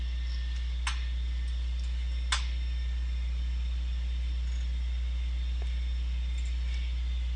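Two short computer mouse clicks, about a second and two and a half seconds in, with a few fainter ticks later, over a faint steady low hum.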